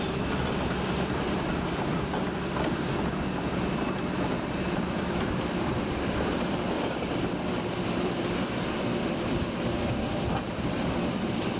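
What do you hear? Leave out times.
Large crawler excavator at work in demolition: its diesel engine runs hard under hydraulic load while the demolition grab crushes and tears at concrete. Rubble clatters and crunches constantly, with no let-up in the noise.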